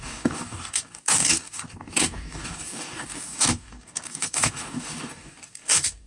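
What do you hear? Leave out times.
Snap-off utility knife slicing and scraping through the fabric cover of a pocket Filofax, with the fabric ripping away from the foam padding beneath: irregular scratchy cuts and rasps in quick runs, broken by short pauses.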